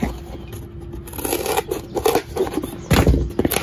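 Scissors cutting through corrugated cardboard in a string of short, sharp snips. Near the end comes louder handling noise as the cardboard sheet is bent by hand.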